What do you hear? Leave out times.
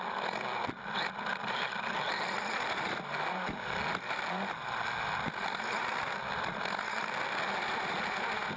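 Onboard sound of a Team Associated RC8.2 brushless electric 1/8-scale buggy racing on a dirt track: a loud, steady rush of drivetrain, tyre and chassis noise heard from the car itself.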